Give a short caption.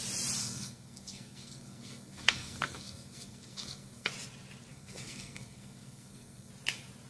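A sheet of paper being handled while folding a paper airplane.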